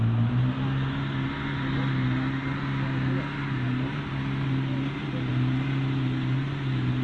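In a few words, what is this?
car engine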